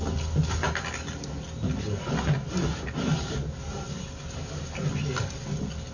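Wood fire under a barbecue grill crackling, with a few pops, over a low murmur of voices.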